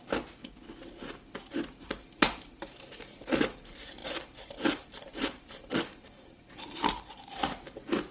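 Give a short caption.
Close-up crunching bites and chewing of deep-freezer frost (humidifier frost), a run of sharp crisp crunches.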